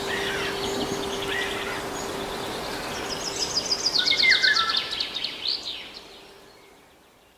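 Birds chirping and singing, with a fast trill loudest around the middle, over a steady low hum; the birdsong fades out over the last couple of seconds.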